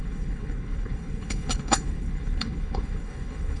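A few light clicks and taps, clustered around the middle, as a small die-cast toy truck body and its plastic interior piece are handled, over a steady low hum.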